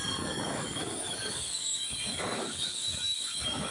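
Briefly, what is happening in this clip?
Electric angle grinder cutting masonry in a dusty job: a steady high-pitched screech.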